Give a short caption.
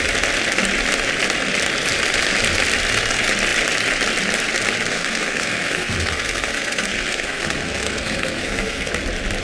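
A large crowd applauding steadily, a dense hand-clapping crackle with a couple of low thumps underneath.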